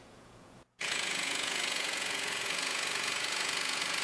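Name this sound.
impact wrench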